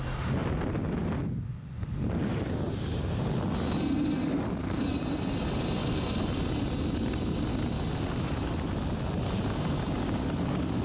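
A propeller jump plane's engine and the rushing slipstream through its open door, with wind buffeting the microphone: a steady, loud roar that dips briefly about one and a half seconds in, then holds.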